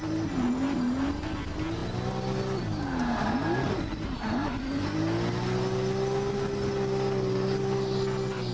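Drift car's engine heard from inside the cabin, its pitch swinging up and down with several sharp dips in the first half as the throttle is worked, then held steady at high revs for the second half.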